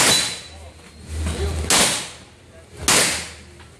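Three handgun shots, the first about 1.7 s before the second and the second about 1.2 s before the third, each ringing out briefly off the walls of the shooting bay.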